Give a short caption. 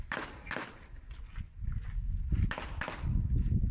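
Pistol shots fired on an IPSC stage, mostly in quick pairs with short pauses between groups, about a dozen in all, over wind rumbling on the microphone.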